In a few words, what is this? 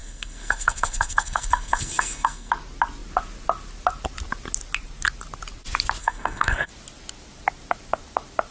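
mouth sounds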